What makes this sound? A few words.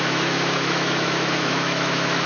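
lawnmower engine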